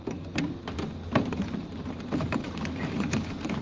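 Rain pattering, with single drops ticking irregularly on a hard surface over a low steady rumble.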